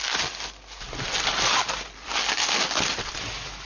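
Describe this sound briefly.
A shipping package being torn open and unwrapped by hand.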